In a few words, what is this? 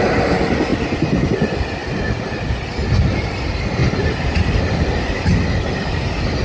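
freight train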